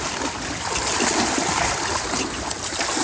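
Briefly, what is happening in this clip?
A pair of oxen pulling a wooden cart through shallow floodwater: continuous sloshing and splashing of water around the hooves and wheels, with irregular louder splashes.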